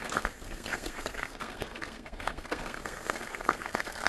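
Steel hardtail mountain bike rolling over a loose rock and gravel trail: steady tyre noise on the stones, broken by many short clicks and knocks as the bike goes over the rocks.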